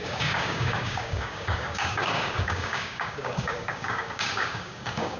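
Table tennis balls hitting bats and tables: a string of quick, irregular clicks from rallies at several tables.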